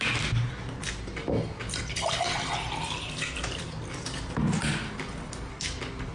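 Close-up wet chewing and lip-smacking of someone eating sticky purple rice, with a few sharp clicks and taps, the loudest just under four and a half seconds in.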